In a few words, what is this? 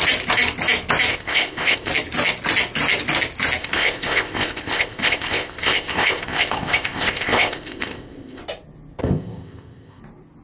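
spray bottle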